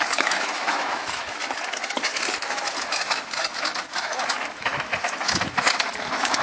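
Mountain bikes coming down a loose dirt and gravel trail close by: a dense, irregular run of sharp clicks and rattles from tyres on stones and the bikes' parts.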